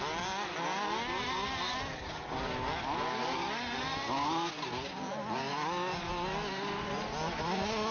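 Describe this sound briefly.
A pack of large-scale (1:5) off-road RC buggies racing, their small two-stroke petrol engines whining together. Many engine notes overlap and keep rising and falling as the cars accelerate and back off around the dirt track.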